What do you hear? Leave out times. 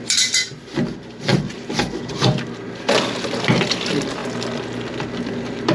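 Irregular knocks and clatter of hard objects being handled, over a steady low hum.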